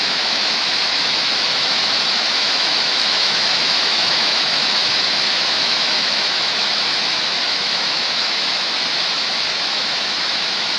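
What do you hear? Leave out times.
Heavy tropical downpour: a loud, steady hiss of rain pouring onto a wet road and puddles.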